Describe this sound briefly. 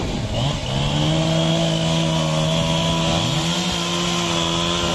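Two-stroke chainsaw cutting through the branches of a wind-felled tree.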